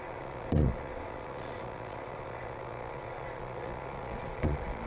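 A sharp knock about a second in and a fainter knock near the end, over a steady low hum.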